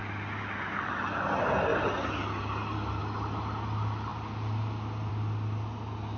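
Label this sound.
truck engine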